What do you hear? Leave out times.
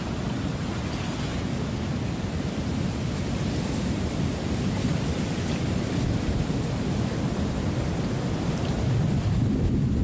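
Hurricane wind blowing hard on the microphone as a constant low rumble, over heavy storm surf breaking and surging water washing up the beach.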